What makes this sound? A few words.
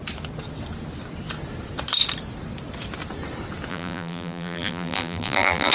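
hammer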